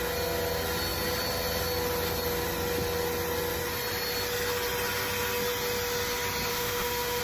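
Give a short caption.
Bissell PowerForce upright vacuum cleaner running steadily while its hose cleans the carpet.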